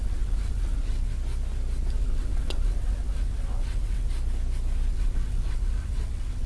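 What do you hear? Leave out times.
Gua sha tool scraping in repeated strokes across the skin of a person's back, a soft rasping. A steady low hum runs underneath.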